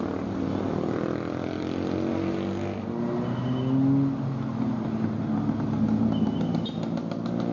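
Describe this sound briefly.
Heavy bus engines labouring and revving up a winding hill, their pitch rising and falling, with motorcycles among them.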